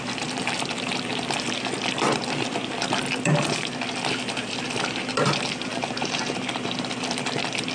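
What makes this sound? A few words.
stirring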